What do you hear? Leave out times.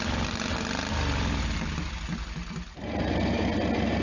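SOKÓŁ 1000 (CWS M111) heavy motorcycle's V-twin engine running.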